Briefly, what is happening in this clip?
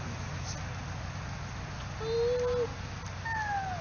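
VW Beetle's air-cooled flat-four engine running steadily at low revs under load as the car crawls up a muddy slope.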